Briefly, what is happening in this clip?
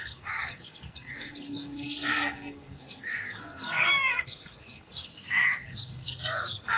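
Many birds chirping and calling in quick, overlapping bursts, with crow-like caws among them. Three longer, lower sounds break in.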